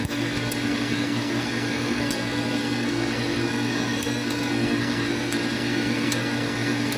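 A steady mechanical hum, with a few faint metallic clinks as a wrench works on the pump's bolts.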